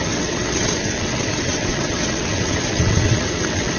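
Steady outdoor background noise: an even hiss over a low rumble, swelling slightly about three seconds in.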